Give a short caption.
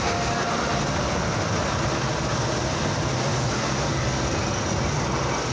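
Vertical milling machine running.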